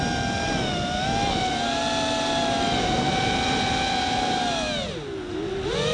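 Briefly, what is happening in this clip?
Walkera F210 FPV quadcopter's brushless motors and three-blade 5-inch props whining in flight. Several close pitches beat against each other.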